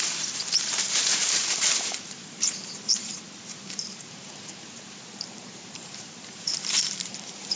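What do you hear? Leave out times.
House cat pawing and stepping through grass and leaf litter around a star-nosed mole.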